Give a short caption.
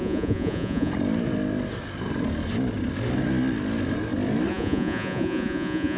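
Dirt bike engine heard from on board, revving up and down in repeated throttle bursts as it picks its way over rock, with a steady high tone behind it.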